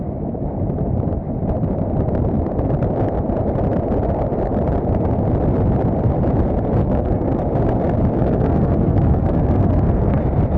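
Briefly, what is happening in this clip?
Wind rushing over the microphone, with engine and road noise from a Honda CBF1000 motorcycle being ridden along an asphalt road.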